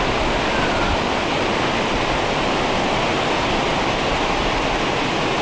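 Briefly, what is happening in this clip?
Steady rushing noise.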